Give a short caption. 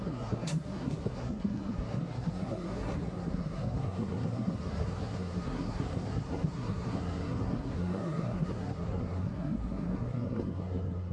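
Engine of a trolley-style replica bus running with a steady low rumble as it drives slowly past at close range.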